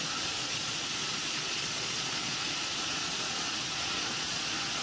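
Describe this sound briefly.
Bajaj Pulsar 200 NS single-cylinder engine at high revs under racing load, heard from on board: its pitch climbs slowly as the bike gains speed.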